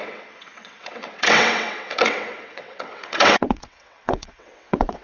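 A series of about six sharp knocks and clicks, unevenly spaced. The first, about a second in, is the loudest and has a short rushing tail. A faint steady high whine runs underneath.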